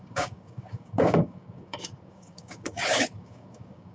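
Small cardboard boxes being handled and slid open: short scrapes and rubs of cardboard, the loudest about a second in, and a longer rub about three seconds in.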